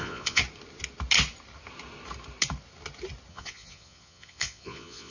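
Plastic parts of a Transformers action figure clicking and snapping as they are folded and tabbed into place. The clicks are sharp and scattered, with the loudest about one and a half seconds in.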